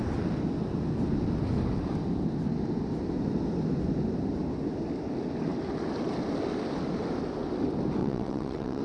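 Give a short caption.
Ocean surf breaking and washing over the sand in a steady, dense hiss, with wind noise on the microphone.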